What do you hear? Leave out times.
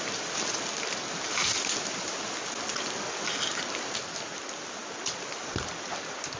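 Branches and vines being pulled and cut by hand.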